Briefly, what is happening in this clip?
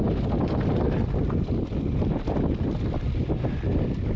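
Wind buffeting the microphone over a constant clatter of small knocks and rattles, as from riding over rough, rocky ground.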